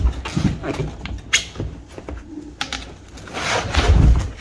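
Cardboard and foam packaging rustling and scraping as hands pull at it inside a bike box, with a sharp snap about one and a half seconds in and a longer, louder rustle near the end.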